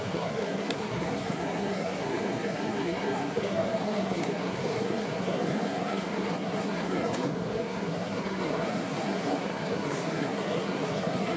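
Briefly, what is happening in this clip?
Town-centre street ambience: a steady drone of traffic and engines with a constant low hum, and passers-by's voices mixed in.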